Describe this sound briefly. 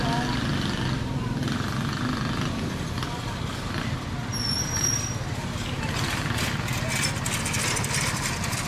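Street traffic ambience: a small motorcycle engine, such as a tricycle's, running with a steady low hum.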